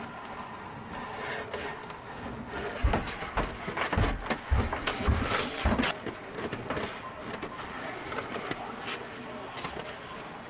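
Handling noise from a styrofoam sheet being cut with a pen-style hot-wire foam cutter: a cluster of knocks and crackly rubbing between about three and six seconds in, with a faint hiss around them.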